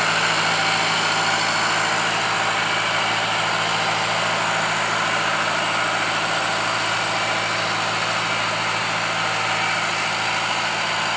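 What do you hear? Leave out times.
Landini tractor's diesel engine under load skidding logs.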